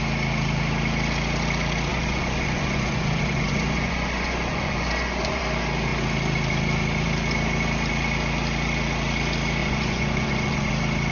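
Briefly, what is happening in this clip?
Vermeer SC30TX hydraulic stump grinder running steadily under load as its cutter wheel grinds an apple tree stump into chips. A steady high whine rides over the engine, with scattered ticks of chips.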